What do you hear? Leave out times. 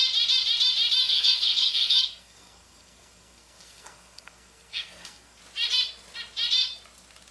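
Java sparrow calling.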